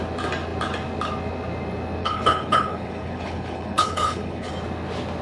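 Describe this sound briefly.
Light clinking and clattering of dishes and utensils: a scattering of short ringing taps.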